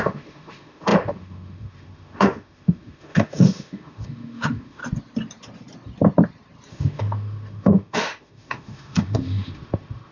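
Irregular plastic clicks, knocks and rubbing from the air box cover of a 2017 Polaris RZR Turbo being pressed into place while its bottom latch clips are worked at by hand. The loudest knocks come about three seconds in and again about seven and a half seconds in.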